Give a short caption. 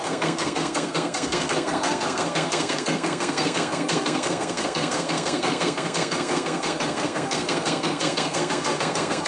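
CNY computerized embroidery machine stitching a design: a rapid, steady needle clatter as the hoop steps under the needle.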